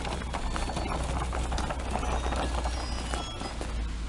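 Irregular crunching and knocking of a small plastic ride-on toy's wheels and a child's boots pushing through fresh snow, over a steady low rumble.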